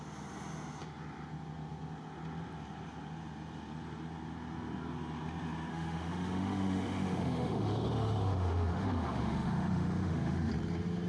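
An off-road quad bike's engine passing close, revving up and down, then a Suzuki Grand Vitara's engine coming up behind it, rising in pitch. The engines grow louder toward the end.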